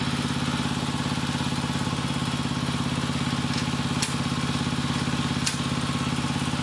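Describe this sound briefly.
Pump unit of a flow-meter test rig running steadily with a loud, even drone, driving liquid through a Tokico 2-inch flow meter during a calibration run.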